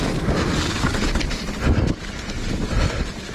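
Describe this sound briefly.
Commencal Meta HT hardtail mountain bike riding down a rocky, loose trail.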